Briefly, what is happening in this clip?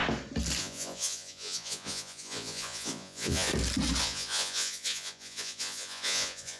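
Clear plastic film crinkling and tearing as it is handled, among clicks and knocks of small plastic parts on a wooden table.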